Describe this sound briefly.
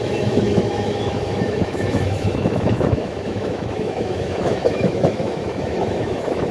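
Two Indian Railways passenger trains running side by side on parallel tracks, heard from aboard one of them: a steady rumble of wheels on rail with a clickety-clack of clicks over the rail joints.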